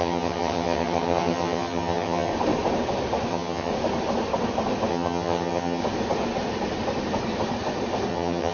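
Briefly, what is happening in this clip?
Running noise of a moving train heard from a passenger coach: a steady rumble of wheels on rail with a few sharp clicks.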